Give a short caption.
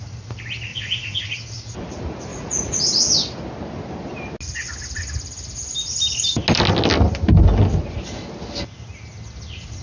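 Birds chirping in the background.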